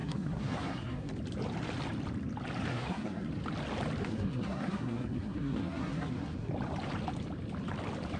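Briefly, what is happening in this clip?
A steady low rumble of wind and surf on the microphone, with frequent short splashes of feet wading through shallow water.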